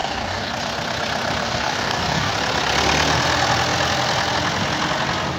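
Farm tractor's diesel engine running as it pulls a trailer loaded with soil, louder around the middle as it passes close by, then easing off near the end.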